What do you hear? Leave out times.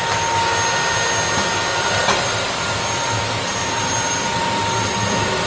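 Beko cordless stick vacuum cleaner running steadily with a high whine over a tile floor, with a couple of sharp knocks along the way.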